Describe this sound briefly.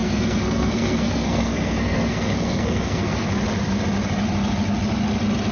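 1973 Corvette's big-block Chevy V8, with a wild cam and open exhaust, idling steadily.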